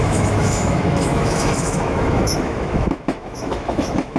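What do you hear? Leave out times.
Gatwick Express Class 442 electric multiple unit running through the station at speed without stopping.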